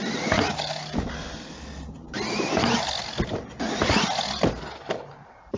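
VRX Cobra brushless RC truggy driving across grass and off jump ramps, its running noise cutting off suddenly between short runs. Three sharp thumps, about two seconds apart, as it lands.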